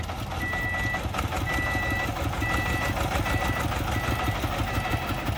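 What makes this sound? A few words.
reversing alarm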